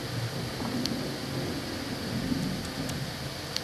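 Steady low room noise with a faint hum, broken by two faint clicks, one about a second in and one near the end.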